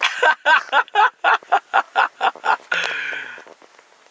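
A man's voice making a quick run of short vocal sounds, about four or five a second, that end in a breathy exhale.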